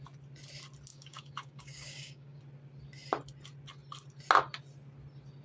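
Wooden spoon stirring a thick, wet egg-yolk face-mask paste in a plastic bowl: squishing and scraping with many small clicks, and two louder knocks in the second half. A steady low hum lies underneath.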